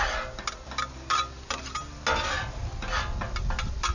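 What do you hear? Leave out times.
Metal spatulas scraping and clacking on a steel flat top griddle as diced onions are pushed around and flattened in butter, over the steady sizzle of onions and shaved ribeye frying.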